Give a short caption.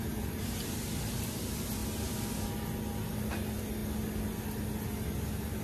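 A steady mechanical drone with a constant low hum, like workshop machinery running.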